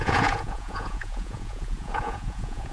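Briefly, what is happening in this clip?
Wind buffeting an action camera's microphone in several gusts, over a steady rush, with scraping and rustling of the paraglider harness against grass.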